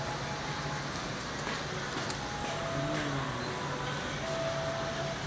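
Steady rumbling hiss with a low hum, like running machinery, with a few faint short tones over it.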